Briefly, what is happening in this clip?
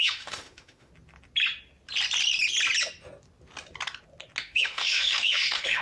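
Budgerigars chattering: a dense run of rapid chirps, squawky notes and warbling.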